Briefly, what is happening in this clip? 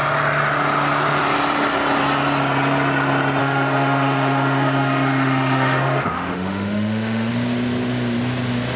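Toyota Land Cruiser LJ70's 2.4-litre four-cylinder turbodiesel (2L-T) driven hard off-road at full power, held at high revs under load. The engine note falls and rises several times as the revs change.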